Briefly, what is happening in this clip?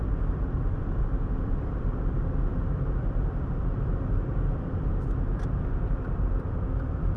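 Steady engine and road noise heard inside a Volkswagen car's cabin as it drives along a highway.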